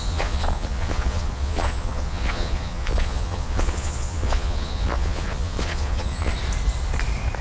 pond walk - Köln, pond walk
evening atmosphere, pond at "stadtwald" park, Cologne, may 29, 2008. - project: "hasenbrot - a private sound diary"